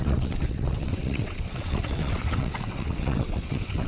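Wind buffeting the microphone while moving at speed: a loud, steady low rumble with scattered small clicks and rattles.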